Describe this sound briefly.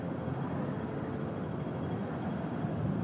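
Busy city street traffic.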